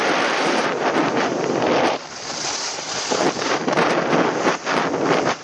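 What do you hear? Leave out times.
Wind rushing over the microphone of a camera carried by a skier moving down a groomed piste, mixed with the hiss of skis sliding on the snow.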